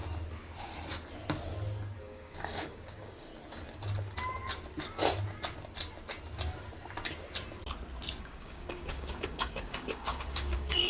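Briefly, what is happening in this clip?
Close-miked eating sounds: chewing, with many quick, irregular wet mouth clicks and smacks as handfuls of rice mixed with dal are eaten by hand, along with the soft squish of fingers mixing rice on the plate.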